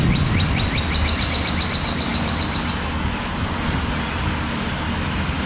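A small bird sings a fast trill of short, evenly repeated high notes that stops about two and a half seconds in, over a steady low outdoor rumble.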